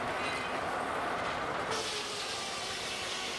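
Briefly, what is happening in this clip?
Steam-powered sawmill running.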